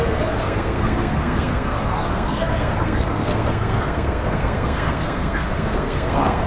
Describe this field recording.
urban soundtrack at alexanderplatz, 1st floor above the rickshaw taxi stand. sounds from various sources - pedestrians, metro tram, train - changing at different speeds. 14.06.2008, 18:20